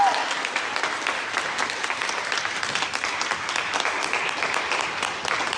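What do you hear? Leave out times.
Concert-hall audience applauding after a soprano aria with piano, the clapping dense and continuous.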